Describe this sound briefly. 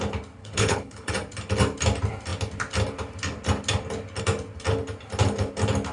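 A long screwdriver turning the central screw of a bath waste's chrome plug grate, tightening the waste to the bath.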